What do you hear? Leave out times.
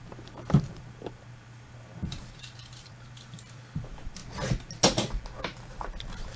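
A shrink-wrapped cardboard trading-card hobby box being handled.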